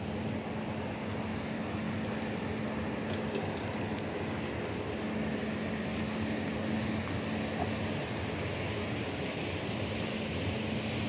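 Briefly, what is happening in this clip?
Steady rushing noise of heavy rain and traffic on wet roads, with a steady low hum underneath.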